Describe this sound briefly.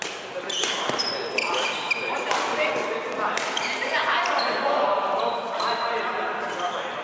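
Badminton rally: rackets striking the shuttlecock in sharp, irregular cracks, with sneakers squeaking on the court mat in short high squeals, echoing in a large hall. Voices chatter underneath.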